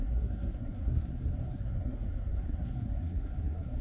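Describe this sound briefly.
Fingers scratching and rubbing through a Jindo dog's coat, a faint, irregular scratchy rustle over a steady low room hum.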